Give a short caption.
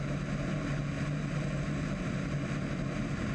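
Single-engine light airplane's piston engine and propeller droning steadily in flight, heard from a mount outside the cabin with wind rushing over the microphone.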